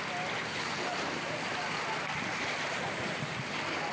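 Steady wind noise on the microphone, an even rushing haze with no distinct events.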